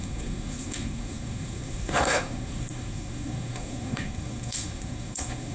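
Metal tweezers working the small plastic parts of a Plantronics Voyager Edge Bluetooth headset during disassembly: a brief scrape about two seconds in, then a few sharp clicks, the loudest about four and a half seconds in.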